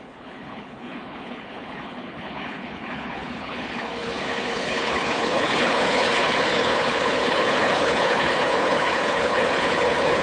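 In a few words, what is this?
train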